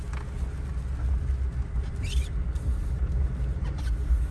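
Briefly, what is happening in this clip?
Steady low rumble of a car heard from inside its cabin.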